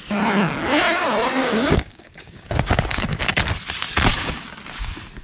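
Tent door zip being pulled open: a quick run of sharp rasping strokes about three seconds in, the loudest sound. Before it comes a drawn-out, wavering voice sound from a man stretching awake.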